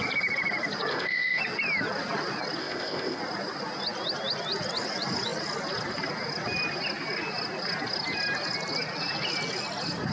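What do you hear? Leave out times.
Mixed flock of shorebirds calling.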